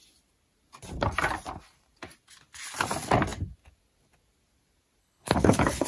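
Sheets of thick paper from a cross-stitch chart being handled and turned over, rustling in three bursts, the last and loudest starting near the end.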